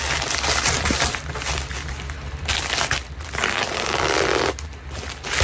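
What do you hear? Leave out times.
White plastic shipping mailer crinkling and rustling as it is handled and pulled open, with scattered sharp crackles and clicks over a low steady hum.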